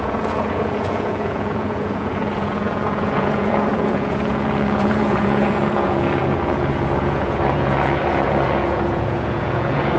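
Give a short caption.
Military helicopter flying overhead: a steady rotor and turbine sound with a constant low hum, growing gradually louder.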